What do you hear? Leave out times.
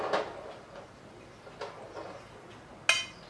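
Metal spoon stirring soup in a ceramic bowl: soft stirring sounds.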